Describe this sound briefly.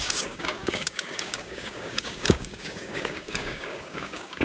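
Mountain bike rattling and clattering down a rough dirt trail, with irregular knocks from the bike, tyres on the ground and rushing air.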